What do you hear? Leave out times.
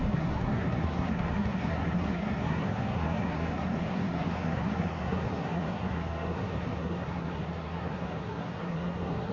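First-generation AVR Puma self-propelled potato harvester running in the field as it lifts potatoes, a steady engine drone mixed with machinery noise.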